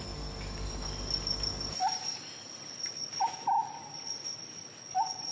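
Crickets or similar insects chirring in a steady high trill, with a few short calls in the second half. A low rumble underneath cuts off about one and a half seconds in.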